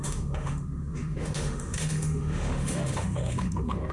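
Irregular small clicks and taps of fingers and fingernails working at the plastic case of a fibre-optic 1:8 splitter box, trying to get it open, over a steady low hum.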